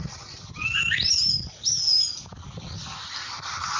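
Two short, high-pitched rising calls from a young macaque: one about a second in, the second just under a second later.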